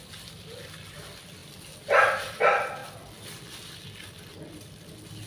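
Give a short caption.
Pet dogs barking in short runs of three to five barks, with pauses in between, while their food is being prepared.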